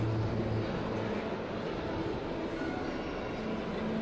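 Steady murmur of a crowd in a large indoor hall: a dense blend of distant voices and background hum, with a faint low tone in about the first second.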